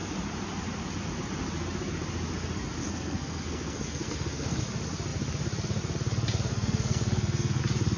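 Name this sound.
vehicle engine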